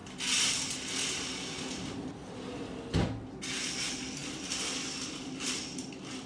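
Household objects being handled: two knocks, one just after the start and one a little before the middle, with rustling in uneven spurts around and between them.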